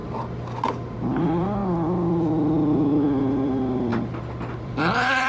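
A mixed-breed cat yowling while held down for syringe feeding: a long, low, drawn-out yowl, then a louder, higher yowl that rises and falls near the end. A sharp click comes about half a second in.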